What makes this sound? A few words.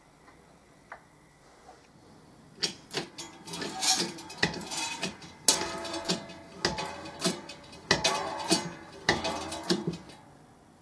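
welder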